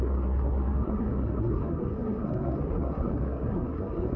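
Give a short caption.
Cabin noise of a stock Suzuki Celerio with no added sound deadening, driving at road speed.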